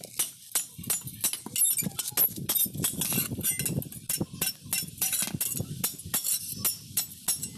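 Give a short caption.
Hand hammer striking a steel spade blade and its socket on a steel anvil block, each blow a sharp ringing clink.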